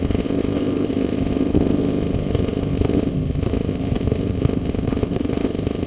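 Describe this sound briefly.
Dirt bike engines running steadily on a trail ride, the filming rider's own bike closest.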